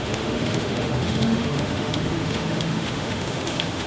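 Grass and brush fire crackling: a steady hiss of burning dry vegetation, broken by scattered sharp pops, with one louder pop near the end.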